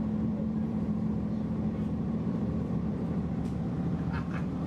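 Inside a Chiltern Railways Class 165 diesel multiple unit on the move: the underfloor diesel engine drones with a steady low hum over the rumble of the wheels on the track. The engine's note weakens about two seconds in.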